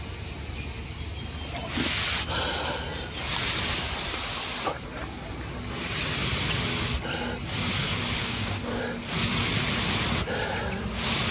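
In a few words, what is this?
blowing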